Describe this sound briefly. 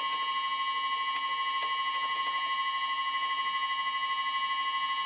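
A three-phase electric motor running on an Allen-Bradley variable frequency drive, with a steady high-pitched electrical whine.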